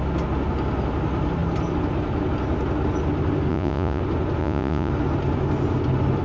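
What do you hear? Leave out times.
Cummins LT10 diesel engine of a Leyland Olympian double-decker bus, heard from on board, running steadily under way.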